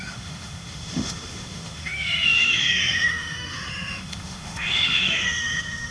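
Siberian farm cat meowing: a short chirp, then two long drawn-out meows, each rising sharply and then slowly sagging in pitch.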